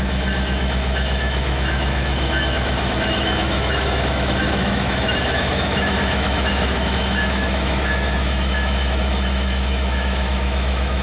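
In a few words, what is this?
freight train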